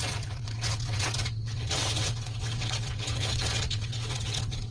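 Small clear plastic bags of screws and hardware crinkling as they are handled, a run of faint, irregular crackles.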